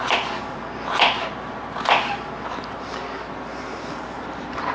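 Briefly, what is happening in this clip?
Kitchen knife chopping a peeled potato on a plastic cutting board: five sharp knocks of the blade through the potato onto the board.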